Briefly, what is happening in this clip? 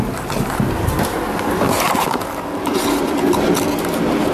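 Alaskan Malamute eating chicken nuggets by hand, along with handling of a cardboard McNuggets box.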